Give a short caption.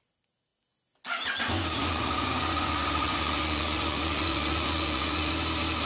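Yamaha FJ-09's 847 cc inline three-cylinder engine cranked and started.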